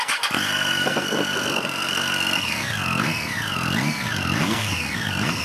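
A Triumph Street Triple's inline three-cylinder engine starts and settles into idle with a steady high whistle. From about halfway through it is blipped on the throttle about four times, and the whistle and whine rise and fall with the revs. This whine is the sound typical of inline triples, put down to the straight-cut gears that drive the counterbalancer shaft.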